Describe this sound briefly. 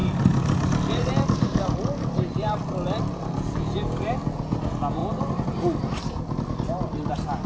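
Several trials motorcycles idling together, a steady low engine note, with indistinct voices over them.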